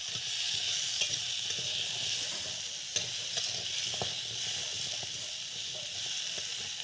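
Carrot pieces sizzling as they fry in a metal kadai, a steady hiss, while a metal spatula stirs them and clicks and scrapes against the pan now and then.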